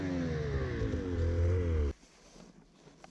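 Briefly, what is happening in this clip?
Ski-Doo Freeride 850 snowmobile's two-stroke twin engine revving up and down over and over under throttle, with stretches held at steady high revs.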